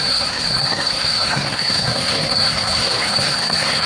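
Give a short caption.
Night ambience of crickets: a steady, high-pitched trill that fades in gently.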